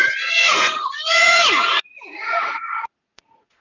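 Young children calling out loudly in high, falling voices over a video-call connection. The calls stop about halfway through, quieter voices follow, and a single click sounds near the end.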